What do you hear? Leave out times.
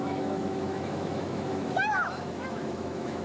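Motorboat engine running steadily under way, its pitch drifting slightly, over the rush of the boat's churning wake.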